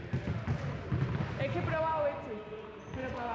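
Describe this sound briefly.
Several young people talking and calling out in a large echoing sports hall, with balls bouncing on the hard court floor.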